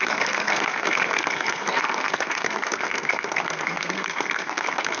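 Crowd in stadium stands applauding, with sharp individual claps from people close by standing out above the general clapping.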